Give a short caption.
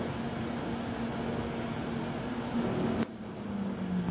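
Inside a light rail train car slowing along a station platform: a steady hum over rolling and ventilation noise.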